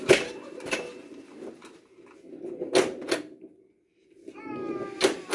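Sharp mechanical clacks of a 1979 Briarwood Demolition Classic pinball machine's flippers and playfield parts as it is played: single knocks and quick pairs, about six in all.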